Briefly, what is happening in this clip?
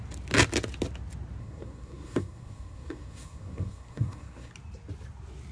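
Scattered crackles and crinkles of a plastic water jug and sap tubing being handled, the tubing worked loose from the jug's cap.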